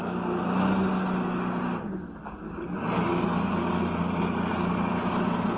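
Jet ski engine running steadily, the personal watercraft that drives the flyboard's water jet, with water wash. It drops away briefly about one and a half seconds in, then picks up again.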